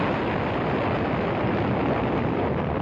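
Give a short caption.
Steady rush of wind buffeting the microphone of a camera on a motorcycle riding at speed, with road noise mixed in and no clear engine note.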